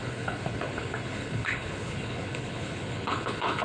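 Light clicks and taps from a red salt shaker and a glass baking dish being handled on the counter: faint ticks early on, one sharp click a little under two seconds in, then a quick run of four or five clicks near the end.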